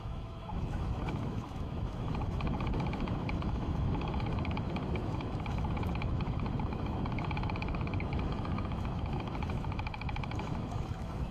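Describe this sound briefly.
Wind buffeting the boat-mounted camera's microphone.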